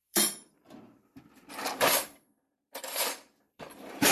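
Metal tool chest drawers sliding and steel spanners and sockets clattering as someone rummages through them, in several separate bursts with the loudest clatter near the end.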